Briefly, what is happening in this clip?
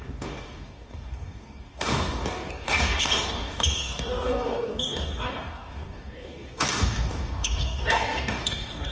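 Badminton rallies in a large gym hall: repeated sharp clicks of rackets striking shuttlecocks, ringing in the hall, with players' voices calling out between shots.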